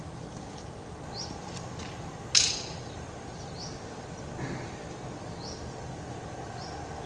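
A Barnett Jaguar recurve crossbow fires once, about two and a half seconds in: a single sharp snap as the string releases the bolt, with a short ring after it. Small birds chirp faintly in short rising calls behind it.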